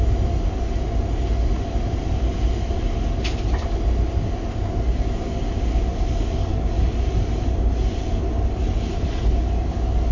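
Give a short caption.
Amtrak California Zephyr passenger train rolling along, heard from inside the car.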